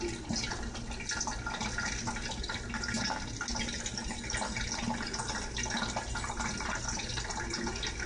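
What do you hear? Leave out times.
Hot oil faintly sizzling and crackling with popcorn kernels in a lidded pot on the stove, with many small ticks; the kernels are heating but not yet popping.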